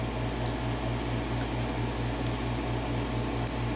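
A steady low machine hum, pulsing evenly about seven or eight times a second, with a few faint ticks as a lock pick works the pins of a padlock.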